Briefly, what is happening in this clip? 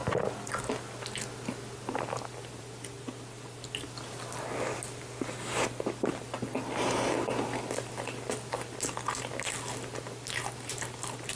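Close-miked chewing of soft cream-filled bread.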